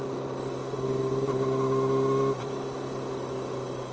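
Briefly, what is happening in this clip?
Yamaha YZF-R6's inline-four engine through an Akrapovič megaphone slip-on exhaust, accelerating. It rises in pitch in three long pulls, each cut off suddenly, with shorter on-and-off throttle steps between them.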